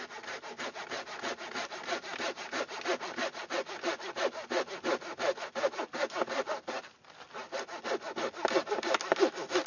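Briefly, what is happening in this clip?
Small folding pruning saw cutting through dry dead branches of a standing dead tree, quick back-and-forth strokes.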